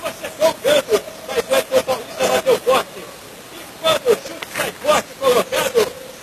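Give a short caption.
Voice talking quietly in short bursts of syllables with brief pauses, too faint for words to be made out.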